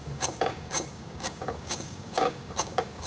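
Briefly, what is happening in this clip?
Socket ratchet clicking as 10 mm mirror-mounting bolts are loosened with a long extension.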